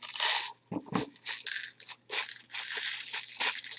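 Basing sand and fine gravel being scooped up and shifted in a container: a gritty scraping rustle in several bursts.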